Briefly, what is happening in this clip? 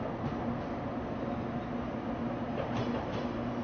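JR Kyushu 813 series electric train pulling into a station platform and drawing to a stop, over a steady background hum.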